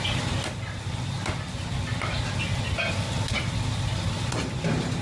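Meat cleaver chopping through pieces of fried chicken onto a thick round chopping block: about seven sharp knocks at uneven intervals, over a steady low hum.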